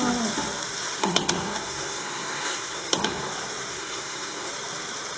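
Chicken pieces sautéing in oil and spices in a stainless steel pot, sizzling steadily as a wooden spoon stirs them, with a few louder scrapes of the spoon in the pot, about a second and a half and two and a half seconds in. The sound cuts out briefly just before the end.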